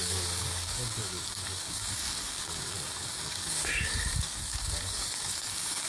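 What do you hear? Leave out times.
Meat sizzling on a wire grill over charcoal, a steady crackling hiss.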